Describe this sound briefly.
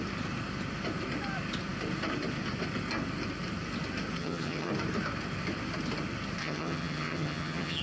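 Birds calling with short chirps.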